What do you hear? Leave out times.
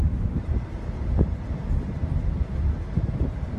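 Road and engine noise inside a moving car's cabin: a steady low rumble, with a few light knocks scattered through it.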